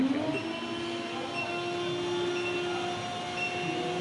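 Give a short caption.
Robotic cotton candy vending machine running.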